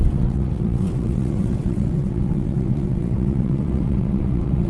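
Airbus A320 engines running at low thrust, heard from inside the passenger cabin as the airliner taxis: a steady low hum and rumble with no change in pitch.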